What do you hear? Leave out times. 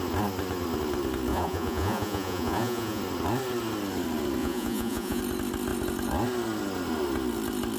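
Old Stihl 056 Magnum II two-stroke chainsaw running: the throttle is blipped again and again, the revs falling back after each one.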